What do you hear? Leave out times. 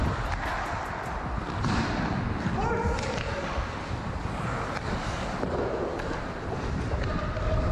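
Ice hockey skate blades scraping and carving on the ice, with wind rushing over the camera's microphone as the player skates. Short distant shouts from other players come through now and then.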